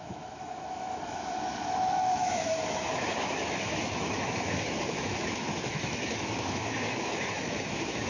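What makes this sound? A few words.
passing train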